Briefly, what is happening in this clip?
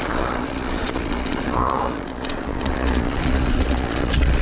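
Wind rushing and buffeting over the camera microphone as a mountain bike descends a dirt trail at speed. Under it are the rolling of the tyres and scattered clicks and knocks of the bike rattling over the rough ground.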